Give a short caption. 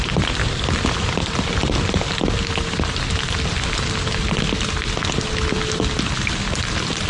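Steady rain falling on puddles and wet leaves, with many separate drops plinking into the water.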